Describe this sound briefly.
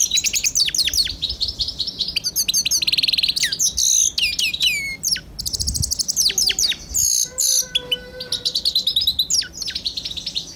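Himalayan (grey-crowned) goldfinch singing: long phrases of fast, high twittering and trilling, broken by short pauses.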